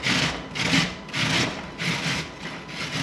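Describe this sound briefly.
A peeled Granny Smith apple being grated by hand on a stainless steel box grater.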